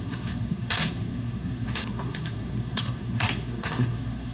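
Keys on a Commodore 64 keyboard pressed one at a time: about seven separate clacks spread unevenly over a few seconds, two of them clearly louder than the rest, one about a second in and one a little past three seconds in.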